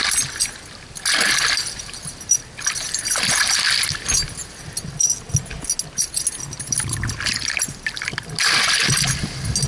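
Hooked pike thrashing at the water's surface on the line, splashing in several irregular bursts, the loudest a little over eight seconds in.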